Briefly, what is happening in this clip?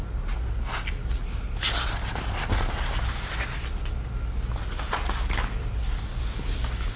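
Paper book pages being handled and turned by hand: repeated rustling and crinkling, with a few longer swishes as pages turn over, above a steady low hum.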